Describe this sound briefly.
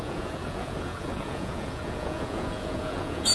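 Motorcycle engine running with wind rush while riding, a steady low hum under a haze of noise.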